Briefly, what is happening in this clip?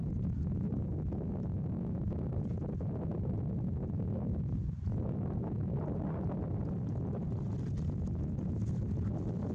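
Wind buffeting the microphone: a heavy, rough rumble throughout, over the sound of water stirred by people wading in a shallow ditch.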